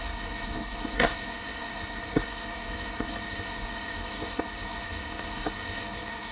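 One sharp click about half a second in, followed by a scatter of faint, irregular ticks and taps.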